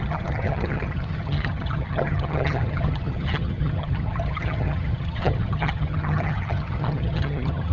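Wind buffeting the microphone of a camera on the bow of a moving canoe, a steady rumble, with scattered splashes and ticks of water against the hull and the camera. The sound cuts off suddenly near the end.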